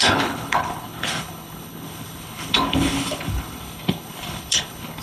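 A handful of short, sharp plastic clicks and light knocks at uneven intervals: a knob being pushed onto and seated on the shaft of a wood stove blower's fan speed control.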